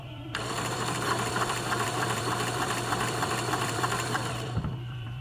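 A motorized Lego shredder running, its gear-driven cutters grinding small bits of aluminum foil with a dense, fast rattle. It drops out briefly at the start, then runs again and stops about four and a half seconds in.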